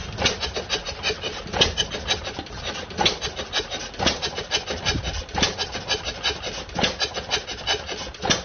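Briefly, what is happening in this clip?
1908 Madison 1 hp stationary engine running, a steady, rapid clatter of mechanical clicks and knocks that repeats evenly throughout.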